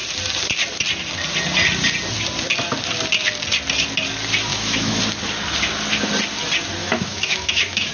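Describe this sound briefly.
Fried rice sizzling in a steel wok as a metal spatula stirs and scrapes it, with frequent sharp clicks of the spatula against the pan.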